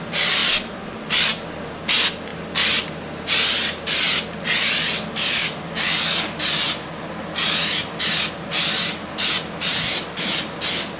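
Aerosol can of undercoating sprayed in about twenty short hissing bursts, each under a second long, coming quicker toward the end.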